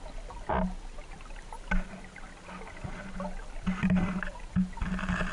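Underwater sound picked up through a waterproof camera housing: a muffled steady hum, broken by a few sharp knocks and short swishes of water.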